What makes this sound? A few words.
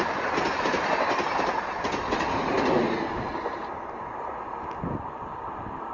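train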